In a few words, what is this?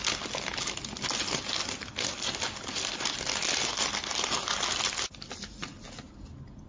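paper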